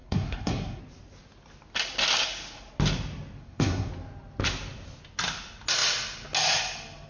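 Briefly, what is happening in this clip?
A series of about ten hard plastic knocks and clatters, some with a short scraping tail, as a cordless band saw's wheel covers and body are handled and set down on a hard tabletop.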